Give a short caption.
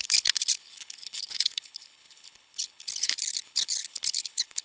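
Metal chassis cover of a video multiplexer being unscrewed and slid off: many irregular sharp clicks, ticks and scrapes of metal on metal and on the bench mat.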